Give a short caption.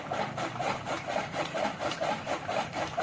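Bull-driven gear toka fodder cutter running, its flywheel blades chopping green fodder as it is fed in, in a rapid, steady run of chopping strokes.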